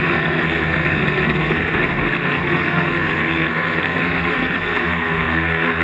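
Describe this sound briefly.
Quadcopter's electric motors and propellers humming steadily in flight.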